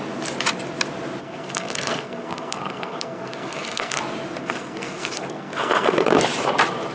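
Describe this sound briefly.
Paper pages of a picture book being handled and turned: a series of short crinkles and rustles.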